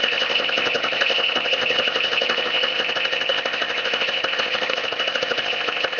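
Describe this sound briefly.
PM Research #3 flame licker vacuum engine running fast under the load of a homemade gold battery stamper: a loud, rapid, steady clatter.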